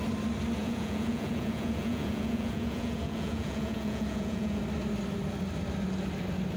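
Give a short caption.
Pickup truck engine running steadily under way, heard from the open cargo bed with road and wind noise.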